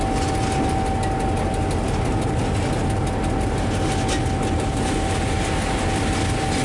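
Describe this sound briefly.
Diesel locomotive's engine running steadily under way, heard from the cab, a low rumble with a steady high whine above it.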